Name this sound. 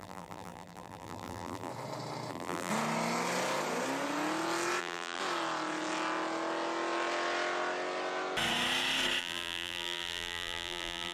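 race car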